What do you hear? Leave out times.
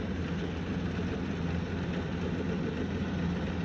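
Kubota combine harvester running steadily: a low diesel engine drone with a dense mechanical clatter over it.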